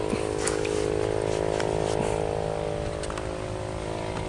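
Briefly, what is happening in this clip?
A small engine running steadily at one unchanging pitch, with a few faint clicks.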